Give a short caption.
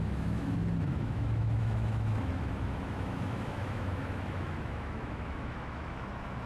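Road traffic noise: a vehicle's low engine drone with a hiss of road noise.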